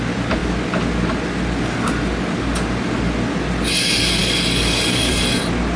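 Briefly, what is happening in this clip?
Scattered clicks of hand tools on metal under the hood.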